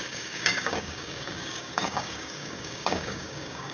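Chicken pieces in onion-tomato purée sizzling in hot oil in a pan while a spatula stirs them, the masala being fried down (bhunai). The spatula scrapes or knocks against the pan three times, about once a second.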